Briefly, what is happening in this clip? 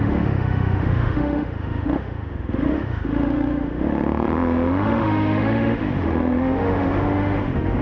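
Honda CRF250L's single-cylinder four-stroke engine under way on a dirt track, its note rising and falling with the throttle.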